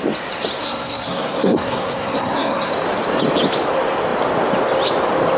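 Small songbirds calling and singing: short chirps and quick trills, one trill a run of rapid notes a little before halfway, over a faint steady background hiss.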